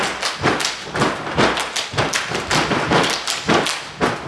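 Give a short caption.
Step team stepping: fast, rhythmic stomps on the stage with hand claps and slaps against chest and body.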